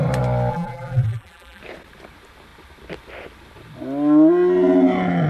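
Siberian tiger roaring: a long call that ends under one and a half seconds in, then a second long call starting a little after three and a half seconds in.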